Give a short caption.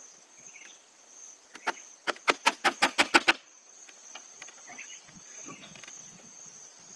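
Insects calling: a steady high-pitched drone throughout.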